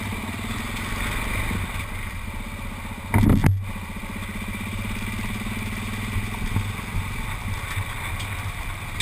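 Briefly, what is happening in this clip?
Motorcycle running steadily as it is ridden along a gravel track, with tyre and wind noise.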